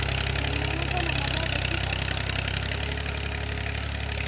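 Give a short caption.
Small farm tractor's engine running steadily as it pulls a tine ridging cultivator through soil, a low hum that grows slightly fainter as the tractor moves away.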